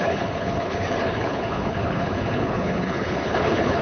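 Street tram running along its track: a steady rumble of wheels on rail with a steady high tone held over it.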